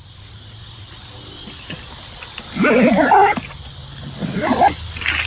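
Steady chirring of crickets and other insects. About three seconds in comes a short, loud voice-like sound, and a weaker one follows near five seconds.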